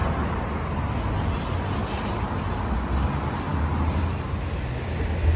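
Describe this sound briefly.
Street traffic on a wet road.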